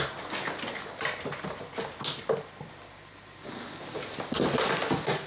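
A small dog's claws and paws tapping irregularly on a wooden floor and the plastic floor of a pet carrier as it walks in and back out. There is a short lull in the middle.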